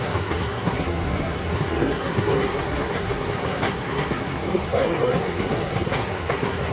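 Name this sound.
train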